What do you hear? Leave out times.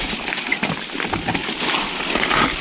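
Mountain bike rolling down a leaf-covered dirt trail: tyres crackling over dead leaves and twigs.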